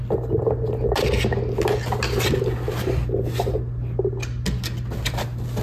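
Dogs playing together: a run of scuffling, pawing and sharp clicking sounds that starts just after the beginning and stops about five and a half seconds in.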